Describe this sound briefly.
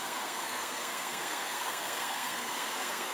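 Steady rush of a river in flood.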